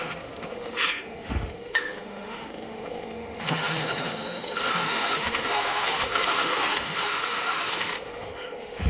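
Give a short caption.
Drill press motor running steadily while a step drill bit cuts holes in an aluminium pedal enclosure.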